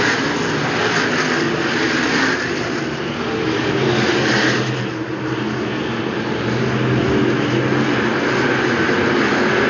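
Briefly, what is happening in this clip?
A pack of dirt-track stock cars racing, their engines running together.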